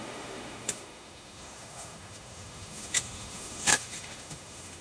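A shovel striking and scraping into sandy soil while digging out a trench, two sharp strikes about three quarters of a second apart. Before that comes about a second of steady engine hum from a small tractor trenching, which ends with a click.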